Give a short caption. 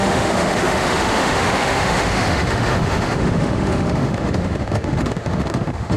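Highway road and wind noise while driving close alongside a semi tractor-trailer at speed.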